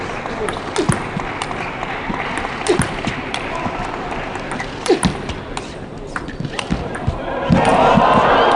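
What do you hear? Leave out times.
Table tennis rally.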